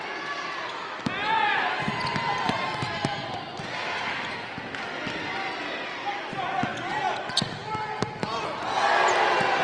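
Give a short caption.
Basketball bounced hard on a hardwood gym floor several times, with sneaker squeaks and the voices of players and spectators through the play.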